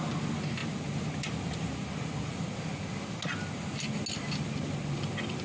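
Hand tools clinking on the valve gear of a Mitsubishi 4N15 engine during a valve-clearance adjustment: a screwdriver and ring spanner working the adjusting screws and locknuts. There are four sharp metallic clinks, one about one and a half seconds in and three more close together a little later, over a low steady hum.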